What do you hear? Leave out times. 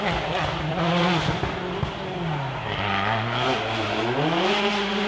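Turbocharged four-cylinder World Rally Cars driven hard through bends. The engine pitch climbs through the gears and drops on braking and downshifts, again and again, with scattered sharp pops from the exhaust.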